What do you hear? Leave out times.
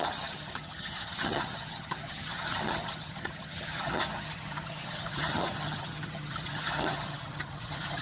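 Water being bailed out of a shallow muddy pool with a plastic bucket.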